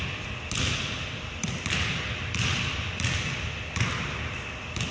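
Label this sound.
basketball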